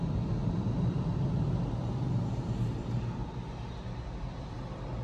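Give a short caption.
Car wash dryer blowers running, heard from inside the car's cabin: a loud steady rush of air with a low hum.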